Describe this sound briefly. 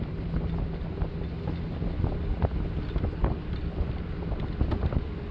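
Wind buffeting the microphone of a road vehicle driving along a highway, over a steady low engine hum and road noise.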